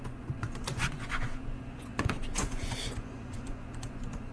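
Computer keyboard keys clicking in irregular short runs of typing, over a faint steady hum.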